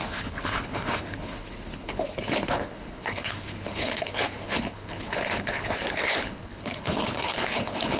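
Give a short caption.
Paper tea bag sachets rustling and crinkling as they are handled and slid into the compartments of a tea box, with irregular light taps and clicks throughout.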